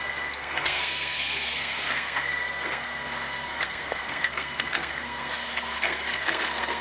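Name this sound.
grapple truck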